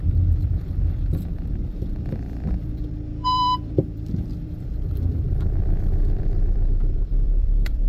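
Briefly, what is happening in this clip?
VW Caddy van driving, heard from inside the cabin: a steady low engine and road rumble.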